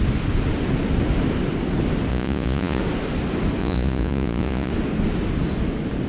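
Surf breaking and wind buffeting the microphone, a steady rumbling noise. A bird gives a short, high, downward-sliding whistle three times, about two seconds apart.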